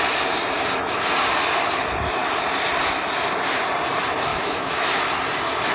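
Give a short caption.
Handheld gas torch burning with a steady rushing hiss while its flame heats a crack in a cast-iron stove plate.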